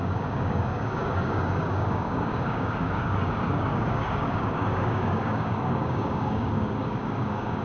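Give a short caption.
Street traffic.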